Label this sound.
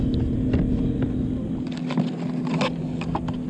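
boat engine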